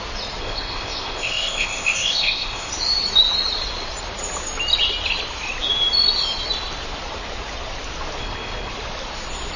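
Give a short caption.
Outdoor ambience of small birds chirping: many short, high, quick-falling calls over a steady hiss.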